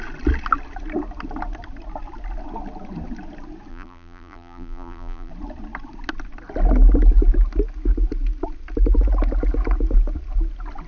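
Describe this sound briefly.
Underwater sound heard through a GoPro's waterproof housing: water sloshing and gurgling over a low, uneven rumble.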